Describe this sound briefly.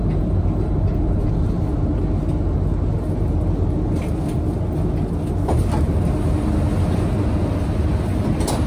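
Steady low rumble and hum inside a Minsk Metro car at a station.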